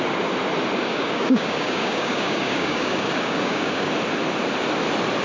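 Lake Erie waves breaking on the shore, a steady rushing wash of surf. A brief short voice sound comes about a second in.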